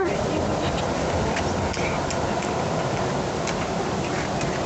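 A girl's voice ends a drawn-out word right at the start. Then comes a quiet pause with faint, irregular light ticks and clicks.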